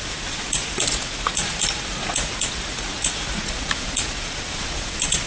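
About ten faint, irregularly spaced clicks of a computer keyboard and mouse being used, over near-silent room tone.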